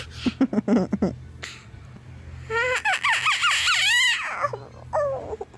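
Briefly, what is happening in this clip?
A toddler squealing and laughing in bursts.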